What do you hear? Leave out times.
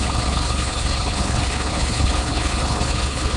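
Suzuki Jimny engine idling steadily.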